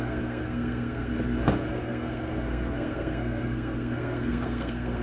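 A steady low mechanical hum, with a single sharp click about one and a half seconds in.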